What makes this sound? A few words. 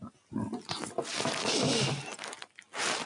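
breathing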